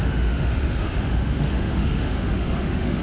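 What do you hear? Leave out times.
An LRT Line 1 light-rail train pulling out of an elevated station.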